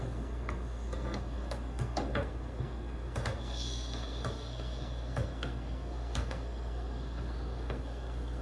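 Irregular light clicks and knocks of plastic toy dishes and utensils handled at a toy kitchen's sink and stovetop, with a brief hiss about three and a half seconds in.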